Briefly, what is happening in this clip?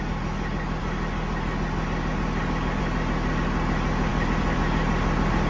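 Freshly installed heavy diesel engine in a semi truck idling shortly after its first start.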